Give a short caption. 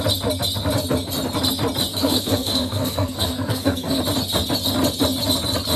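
Many small hand drums beaten together by a group of women dancers in a fast, unbroken rhythm: traditional Timorese Likurai drumming.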